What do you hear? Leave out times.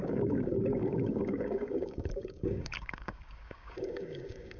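Muffled water sloshing and gurgling bubbles, as picked up by a camera underwater, coming in irregular surges.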